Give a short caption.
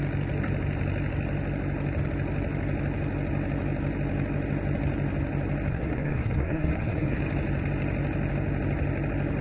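Caterpillar 955 track loader's diesel engine idling steadily.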